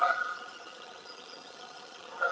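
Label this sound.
bird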